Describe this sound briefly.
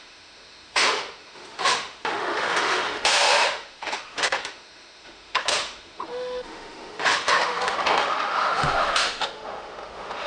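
Bambu Lab A1 Mini 3D printer with a Swapmod automatic plate-swap kit running its plate-change cycle: the motors drive the bed and swap mechanism in long noisy stretches, with repeated sharp clacks and knocks as build plates are pushed off and pulled in from the tray.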